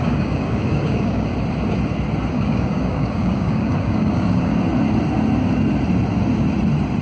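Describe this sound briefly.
Steady rolling rumble of a Canadian National rail train's flatcars, loaded with long welded rail, passing on the track.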